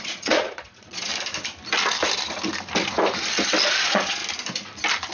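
Dillon 1100 progressive reloading press cycling 9mm rounds: a dense run of metallic clicks and clinking brass, briefly quieter about half a second in. The press is running normally again after its bent depriming die was straightened.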